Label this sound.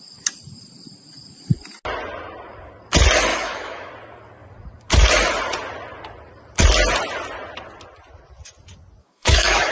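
gun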